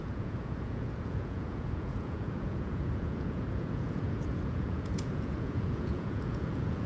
Ąžuolija, Lithuania, wind play
Strong wind. Reeds and trees.